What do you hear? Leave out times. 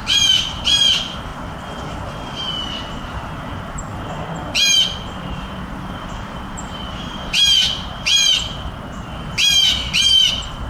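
A bird calling in short repeated calls, often two in quick succession, about a dozen over the stretch, over a faint steady low background hiss.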